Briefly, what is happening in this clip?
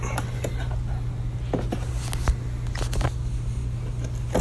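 Steady low hum with a handful of light clicks and knocks scattered through it: handling noise.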